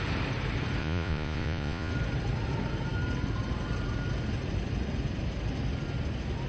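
Steady city street noise: a low rumble of traffic, with no single sound standing out.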